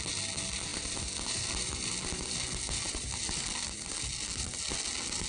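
Stick (shielded metal arc) welding arc burning as the electrode runs a bead across a steel plate: a steady hiss with a constant stream of sharp crackles and pops.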